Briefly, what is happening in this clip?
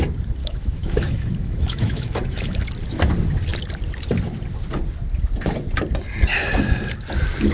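Wind buffeting the microphone over water around a small boat, with many short splashes and knocks as a hooked gurnard thrashes at the surface and is lifted from the water.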